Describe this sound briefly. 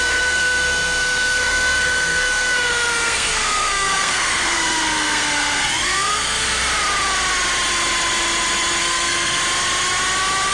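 MJX F45 RC helicopter's electric motors and rotor whining steadily, heard close up from a camera mounted on its belly.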